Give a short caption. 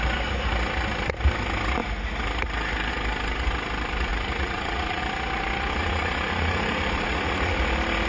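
Racing kart's engine running at speed on track, its note rising and falling through the corners, under heavy wind noise on the onboard microphone.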